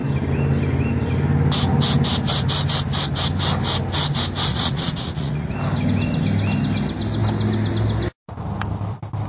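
Insect calling in a rapid, even ticking rhythm of about five high-pitched pulses a second, shifting to faster, fainter pulses a few seconds later, over a low steady hum.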